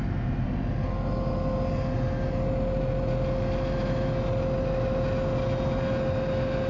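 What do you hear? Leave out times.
ASV RT-40 compact track loader running under load, heard from inside its cab.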